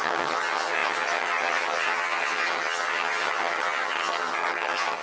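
Applause: a room of people clapping steadily, tailing off at the very end.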